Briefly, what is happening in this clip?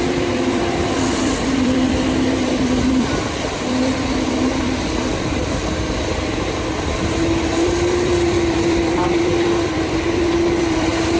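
Sumitomo SH300 hydraulic excavator working as it digs soil.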